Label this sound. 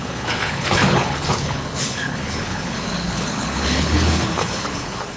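garbage truck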